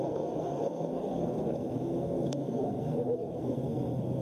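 Steady wind rushing over the microphone, mixed with the wash of choppy sea water.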